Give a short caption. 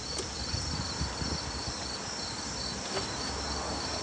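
Steady chirring of insects over a low steady hum.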